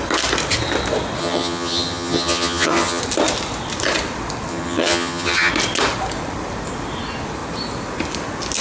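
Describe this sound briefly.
Black T-bar stiletto heels clicking on stone paving slabs as the wearer steps.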